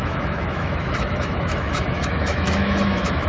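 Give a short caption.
Steady low rumble of road traffic.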